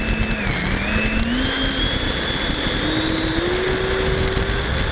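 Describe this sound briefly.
The 70 mm inrunner electric ducted fan of an RC jet whining, heard close up from the airframe. Its pitch steps up and down with small throttle changes while the model taxis.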